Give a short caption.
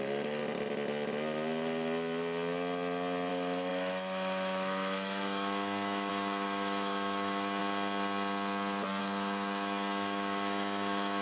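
Engine of a radio-controlled P-40 Warhawk scale model plane running with its propeller turning.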